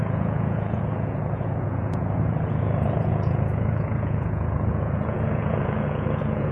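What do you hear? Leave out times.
Helicopter flying past overhead: a steady rotor and engine noise that holds throughout.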